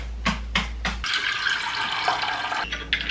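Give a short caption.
Close kitchen handling sounds.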